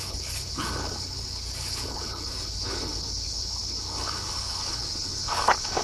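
Footsteps swishing through grass, one brief rustle about every second, the sharpest near the end, over a steady high chirring of insects.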